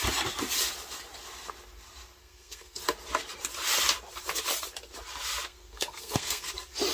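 Pages of a large hardcover photobook being handled and turned by hand: a few soft paper swishes and light rustles, with small taps of fingers on the paper.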